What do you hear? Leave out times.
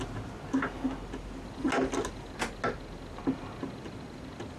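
Flathead screwdriver turning plastic screws in a record player's back panel: scattered sharp clicks and ticks.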